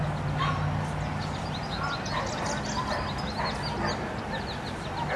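Many short, high bird chirps repeating throughout, over outdoor background noise with scattered mid-pitched calls. A low steady hum stops about a second in.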